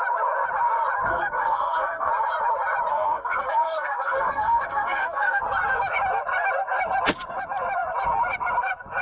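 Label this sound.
goose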